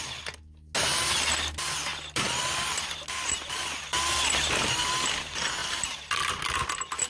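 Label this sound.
impact wrench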